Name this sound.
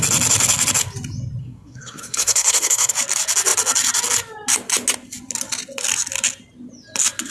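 sandpaper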